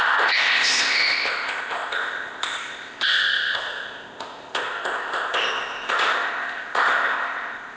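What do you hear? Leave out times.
Table tennis rallies: quick, sharp ticks of the ball striking paddles and the table, some leaving a short ringing ping.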